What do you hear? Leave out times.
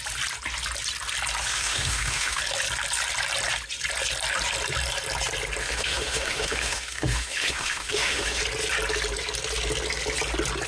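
Kitchen tap running into a black speckled cooking pot in a stainless steel sink while the pot is scrubbed out by hand with washing-up liquid.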